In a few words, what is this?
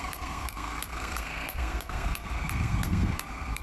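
engine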